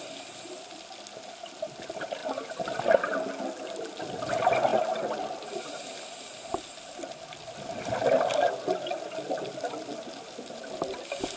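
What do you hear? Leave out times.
Scuba diver breathing on a regulator.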